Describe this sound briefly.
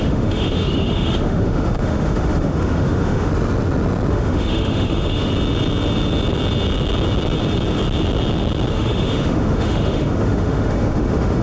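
Steady, loud motorcycle riding noise: engine rumble and wind on the microphone.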